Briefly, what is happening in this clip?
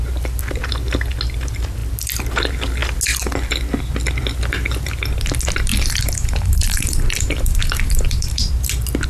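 Close-miked chewing of creamy chicken and shrimp fettuccine alfredo.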